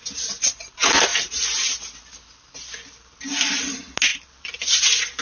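Thick paper rustling as it is folded and pressed flat by hand, with a loud rustle about half a second in. Then a pencil scratches along a ruler in two strokes, drawing a line, with a sharp tap between them.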